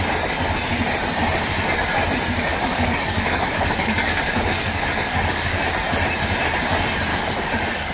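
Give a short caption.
Express train hauled by a WAP-7 electric locomotive, with LHB passenger coaches, passing at speed: a steady rolling rumble with wheels clattering over the rail joints.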